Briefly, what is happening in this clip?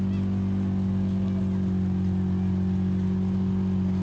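Side-by-side UTV engine held at steady high revs, a loud constant drone that neither rises nor falls, as its tyres spin and churn through deep mud.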